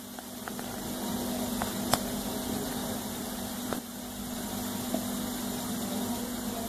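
Homemade single-coil DC motor, a copper wire coil spinning in safety-pin supports over a round magnet on a 9-volt battery, running with a steady low hum and a few faint clicks.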